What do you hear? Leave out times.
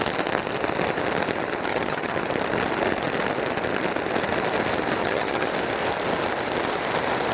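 Ajanta peacock ground-fountain firework burning: a steady spraying hiss from its nozzles, with dense crackling from the small stars it throws out.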